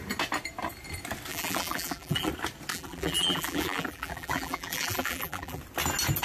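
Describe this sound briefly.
Glassware and other objects clinking and rattling in a plastic storage tote as a gloved hand rummages through it.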